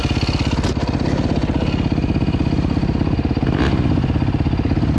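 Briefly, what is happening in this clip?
Off-road motorcycle engine running under load while riding. It holds a fairly steady pitch for most of the time.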